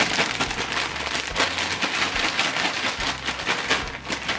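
A plastic Ziploc bag crinkling and rustling rapidly as hands shake and knead strips of raw sirloin inside it, coating them in cornstarch and salt.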